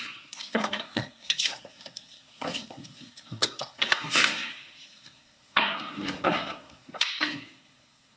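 Metal clanking and rattling as the car's gear-shift linkage is worked loose and lowered from underneath: irregular sharp knocks and clinks, with two longer scraping rattles about four and six seconds in.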